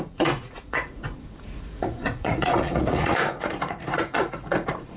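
Clear plastic protective cover of a controller enclosure being handled and fitted back over the circuit board: a run of plastic clicks, taps and rattles, loudest around the middle.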